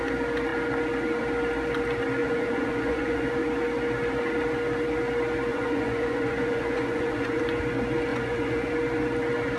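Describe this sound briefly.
A steady hum with one strong held tone, unchanging throughout, with a few faint ticks.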